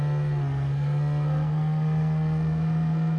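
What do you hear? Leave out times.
Tohatsu 25 hp outboard motor running steadily.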